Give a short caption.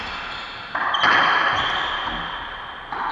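Racquetball rally.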